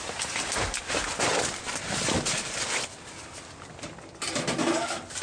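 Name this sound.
rustling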